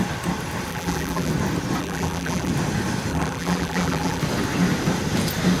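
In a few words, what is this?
steam train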